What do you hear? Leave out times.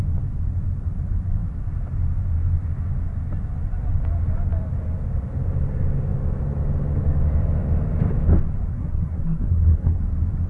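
Car driving along, heard from inside the cabin: a steady low rumble of road and engine noise.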